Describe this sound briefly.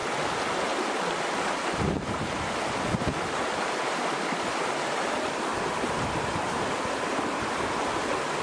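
Shallow river rushing over rocks, a steady hiss of running water.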